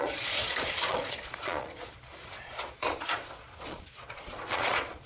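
Aluminium stepladder being climbed down and shifted by hand, clanking and knocking in an irregular run of sharp knocks and rattles, with loud ones right at the start and about five seconds in.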